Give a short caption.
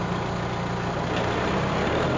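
Farm tractor engine running steadily as it pulls a mechanical tree planter through the field.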